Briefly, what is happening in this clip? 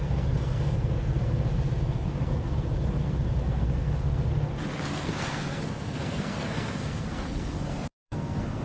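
A sailing yacht's engine running steadily under way, a low drone with a steady hum, as the boat motors in light wind.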